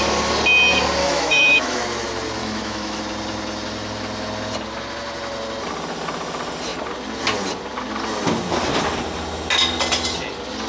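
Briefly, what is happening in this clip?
Propane-fuelled Caterpillar forklift engine running and revving up and down as it maneuvers.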